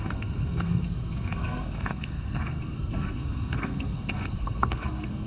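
Hand-lever grease gun being pumped, its lever and nozzle giving irregular short clicks, with one sharper click about four and a half seconds in. It is forcing grease into a mini excavator's track tensioner to tighten the rubber track.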